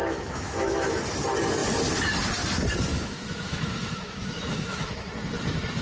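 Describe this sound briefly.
Amtrak passenger train of Amfleet coaches passing at speed.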